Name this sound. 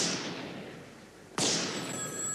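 revolver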